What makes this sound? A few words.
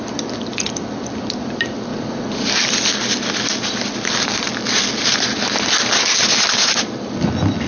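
bonito flakes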